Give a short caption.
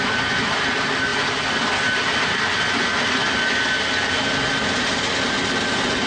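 Case IH combine running while cutting and threshing soybeans.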